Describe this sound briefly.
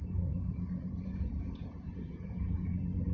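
Low, steady engine rumble with a constant deep hum from the ships moving through the harbour entrance: the large container ship's diesel, with the pilot boat running alongside.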